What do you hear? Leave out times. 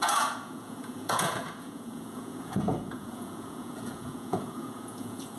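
Knife slicing tomatoes and cucumber on a metal plate.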